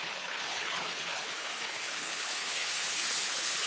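Small waterfall spilling down a rock face: a steady rush of falling, splashing water.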